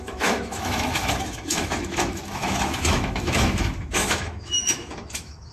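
Stock trailer's metal rear door being swung shut and latched: a run of clanks and rattles, with two heavy thuds a little over two and a half seconds in.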